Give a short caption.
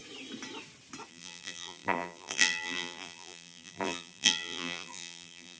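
Cauliflower florets sizzling in hot oil in a metal wok while a metal spatula scrapes and stirs them.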